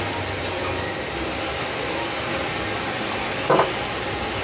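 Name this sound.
food processor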